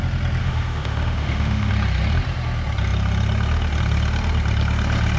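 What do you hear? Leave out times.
Heavy diesel engine of earthmoving machinery running and working, its low drone swelling and easing with the load, with a few brief knocks.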